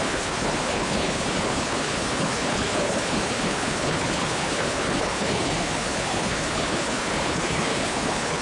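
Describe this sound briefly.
Fast-flowing floodwater rushing through a street: a loud, steady, even roar of water that never lets up.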